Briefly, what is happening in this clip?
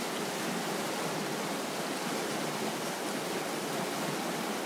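Steady rushing of running stream water.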